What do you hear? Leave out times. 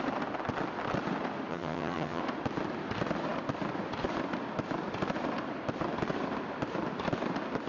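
Fireworks display: a rapid, unbroken barrage of aerial shell bursts, bangs and crackle.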